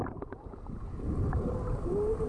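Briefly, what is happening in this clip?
Action camera plunging into shallow seawater.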